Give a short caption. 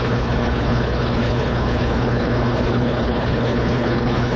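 Paramotor's engine and propeller running steadily in flight, close to the microphone.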